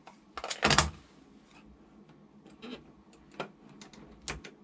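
A strip of masking tape pulled and torn from its dispenser about a second in. This is followed by a few light clicks and taps as the tape is handled and pressed onto the model car's door.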